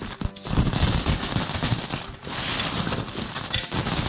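Handfuls of loose coins clattering and clinking as they are scooped up from a pile and let fall, with brief pauses between handfuls.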